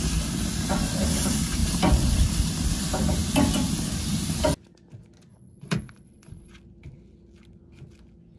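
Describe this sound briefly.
Chicken breasts sizzling on a gas grill's grates, with metal tongs clicking against the grate a few times.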